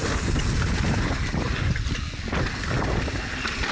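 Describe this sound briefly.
Mountain bike descending a dirt trail: wind rushes over the rider's camera microphone under a constant low rumble, with scattered knocks and rattles as the bike goes over bumps.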